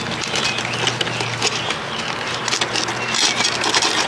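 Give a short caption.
Steel tongs digging through loose casting sand in a metal bucket and gripping a fresh aluminum casting.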